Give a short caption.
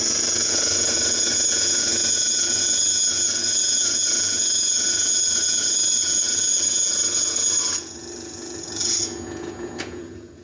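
A drill press spinning a small circular saw blade that cuts a slice off a 12 mm brass rod.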